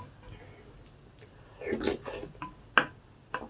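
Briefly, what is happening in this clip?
Close-miked mukbang eating sounds.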